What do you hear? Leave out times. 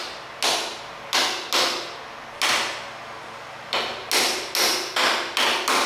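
Hammer blows, each with a short ring. Five spaced strikes come first.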